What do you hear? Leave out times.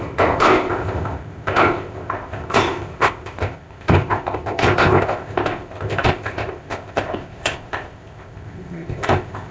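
Hard plastic clicks, knocks and rattles, irregular and scattered, as the plastic top panel of a Sharp top-loading washing machine is handled and pressed onto the cabinet.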